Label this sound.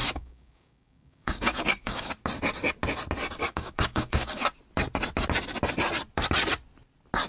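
writing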